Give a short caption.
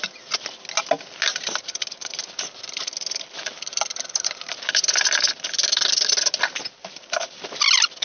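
Scattered scrapes and taps of trowel and tile work.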